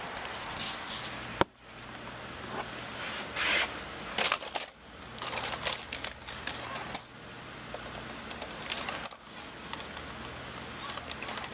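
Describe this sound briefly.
Robosapien toy robot moving its arms: small motors and plastic gears clicking and rattling in irregular bursts, over a faint low hum.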